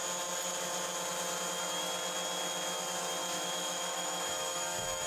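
DJI Mavic Pro quadcopter fitted with DJI low-noise propellers, hovering close by: the motors and propellers make a steady, loud whine made of several held tones over a hiss.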